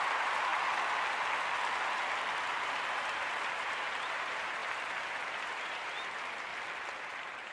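Applause from a group of people, dense and steady at first, then dying away over the last few seconds.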